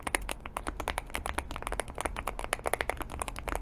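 Fast typing on a Boog 75 full-aluminium Hall-effect keyboard with Gateron magnetic switches: a quick, continuous run of glassy-sounding key clacks.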